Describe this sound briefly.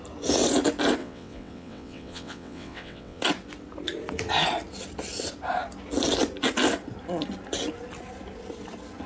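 Close-miked slurping and chewing of thick spicy noodles, in short wet bursts at uneven intervals with quieter chewing between.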